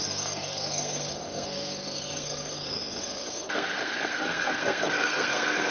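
Belt grinder grinding a steel axe head: an even, hissing rasp of the abrasive belt against the metal over a low motor hum. A little past halfway it switches to a rougher grind with a steady whine and a fast pulsing rasp.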